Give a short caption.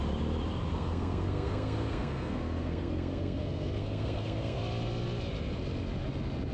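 Motorcycle engine running under way with steady road and wind noise.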